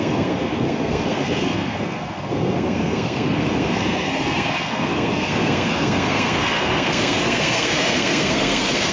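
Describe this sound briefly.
Jet airliner's engines running at taxi power, a loud steady rush and whine.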